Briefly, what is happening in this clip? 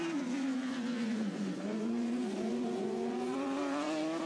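Engines of small racing buggies on a dirt track, revving, the pitch rising and dropping with throttle and gear changes.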